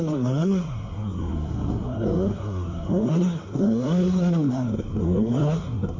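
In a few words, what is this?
motorcycle engine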